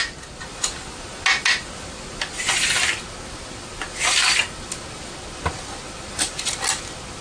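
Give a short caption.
Excess chocolate being cleared from a chocolate mould: short scraping strokes of a scraper across the mould.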